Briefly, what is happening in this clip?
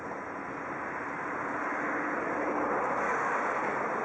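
Outdoor rail and traffic noise.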